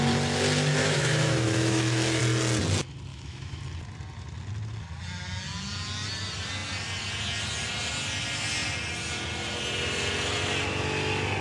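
Off-road vehicle engine running loud, then an abrupt cut about three seconds in to a quieter engine that revs up and holds a steady pitch.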